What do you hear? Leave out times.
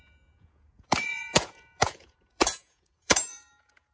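Six handgun shots: one.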